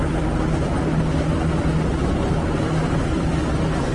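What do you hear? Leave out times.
MH-60S Nighthawk helicopter's twin turboshaft engines and rotor running steadily as it hovers with a sling load.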